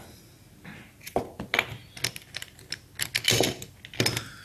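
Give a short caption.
Chrome-plated shower door rollers with plastic wheels handled on a desk: irregular clicks, clinks and knocks as they are picked up and set down.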